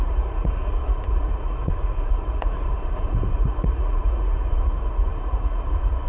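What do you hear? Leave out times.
Boeing 747-400's four Rolls-Royce RB211 turbofan engines at taxi power, heard from a distance as a steady whine over a low rumble.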